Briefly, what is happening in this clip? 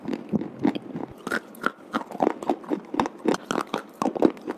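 Slate pencils being bitten and chewed.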